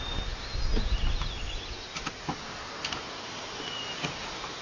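A few sharp knocks and clicks from a hard-shell roof-top tent and its Land Rover Defender being handled, over a low rumble that fades after about two seconds, with faint high chirps.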